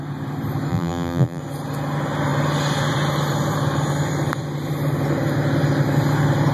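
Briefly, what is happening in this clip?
Eight-cylinder 15.7-litre diesel of a big four-wheel-drive John Deere tractor working under load pulling a disk harrow.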